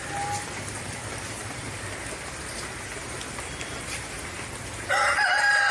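Steady patter of rain, then a rooster crows once, a long call that starts about five seconds in.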